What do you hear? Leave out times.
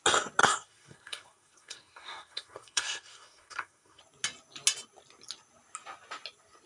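Steel spoons clinking and scraping against a large steel dish of chicken curry in scattered sharp clinks.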